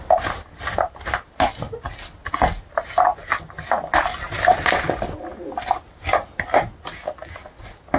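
Silicone spatula stirring a chunky chickpea salad in a plastic bowl: a run of quick, irregular scraping and tapping strokes, a few each second, thinning out near the end.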